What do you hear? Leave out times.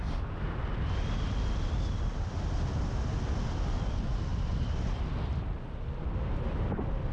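Steady wind noise of airflow buffeting the microphone during a paraglider flight, with no engine.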